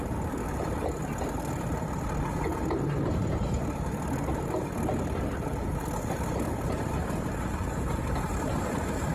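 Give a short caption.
Steady running rumble of a railway train on the move behind a Class 31 diesel locomotive, wheels and coach rattling on the track with small irregular knocks throughout.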